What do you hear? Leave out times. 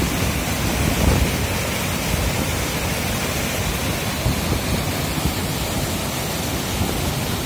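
Waterfall pouring down a rocky gorge: a loud, steady rush of falling water.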